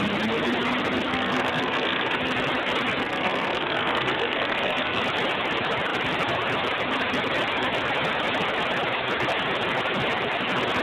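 Steady, loud rush of airflow over a phone microphone strapped under a flying Extra 330, with a faint engine-and-propeller drone that rises in pitch about half a second in.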